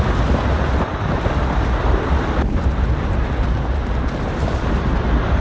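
Steady rumbling noise, heaviest in the deep low end, with no separate bangs or other distinct sounds; there is a brief dip about a third of the way in.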